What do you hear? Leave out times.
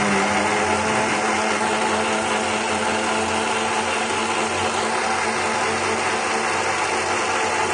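Hitech bullet blender's motor running at full speed, blending pomegranate seeds with milk and water in its filter juicer jar.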